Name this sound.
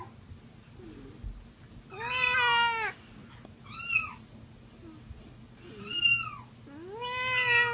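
cat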